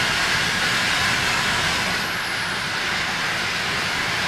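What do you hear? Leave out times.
Loud, steady rushing roar of a train running along the track, heard from the front of the moving train, with no separate exhaust beats.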